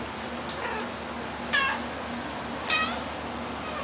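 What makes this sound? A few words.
cat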